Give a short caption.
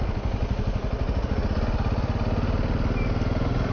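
Honda CRF300 Rally's single-cylinder engine running as the motorcycle rides at low speed.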